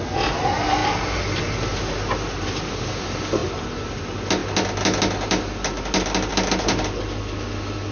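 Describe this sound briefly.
A 1992 KONE traction elevator car in motion.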